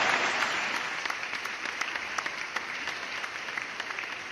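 Applause, loud at first and fading away over a few seconds, thinning out into a few scattered claps.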